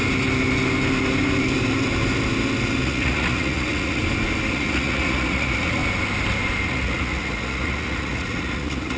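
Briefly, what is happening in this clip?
Honda CBR600F's inline-four engine running at a steady cruise, with wind rushing over the microphone.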